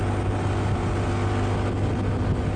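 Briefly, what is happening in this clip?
Motorcycle engine running steadily while under way, with road and wind noise.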